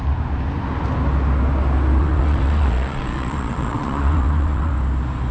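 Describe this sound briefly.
City street traffic, with motor vehicles running steadily.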